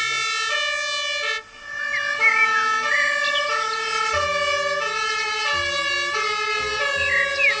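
Two-tone siren of German fire engines, alternating steadily between a high and a low pitch, with a brief drop about two seconds in.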